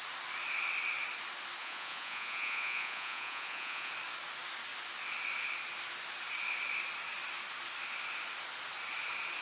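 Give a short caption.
Insect chorus: a steady, unbroken high-pitched trill.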